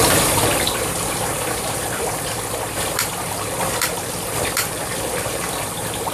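Long-neck utility lighter's igniter clicking three times, sharp clicks under a second apart, over a steady low hiss: repeated tries to get the lighter to catch on the charcoal fire starter.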